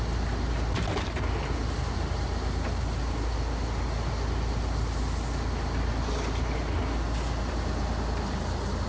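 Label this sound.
boat engine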